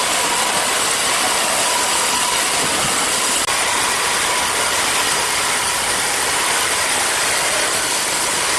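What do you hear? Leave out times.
Large band sawmill running steadily, a loud even rushing noise with a faint steady whine.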